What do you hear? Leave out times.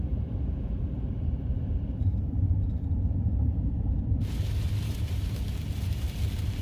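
Steady low road and engine rumble inside a pickup truck's cab at highway speed.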